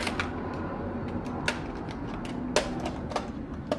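About half a dozen sharp, irregularly spaced clicks and clacks of a Polaroid SX-70's plastic and metal film door and film being handled as the film is taken out by hand.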